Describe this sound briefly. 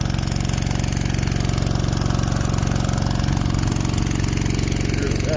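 Small gasoline engine of a gold suction dredge running steadily at a constant speed, driving the dredge's water pump.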